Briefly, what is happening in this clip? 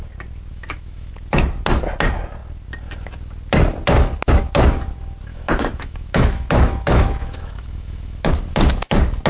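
Hammer driving a punch against a steel bearing race to knock it out of its housing, in quick runs of several blows with short pauses between, as the race is worked out a little at a time around its edge. The blows ring faintly.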